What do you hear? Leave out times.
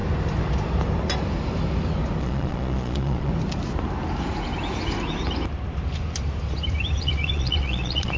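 Birds chirping in two short bursts over a steady low rumble, with a few sharp clicks.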